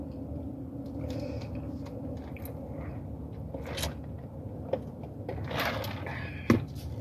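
Close mouth sounds of chewing, then a sip through a straw from a large foam fountain-drink cup, with small clicks and a sharp knock near the end as the cup is handled. A steady low hum sits underneath.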